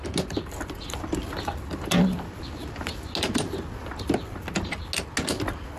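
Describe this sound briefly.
Threading die being worked onto a rod to cut a 3/8-24 thread. It gives irregular sharp metallic clicks and taps.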